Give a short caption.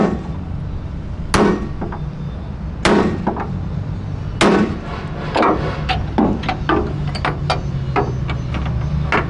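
Sledgehammer striking a rivet snap held on a red-hot rivet, heading the rivet into a steel truck chassis frame.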